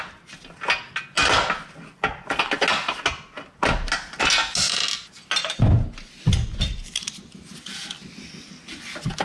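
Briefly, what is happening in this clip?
Irregular metallic clinks, taps and rattles of a screwdriver and screws against a small diesel engine's metal fan shroud as the shroud is fitted and its screws are started loosely.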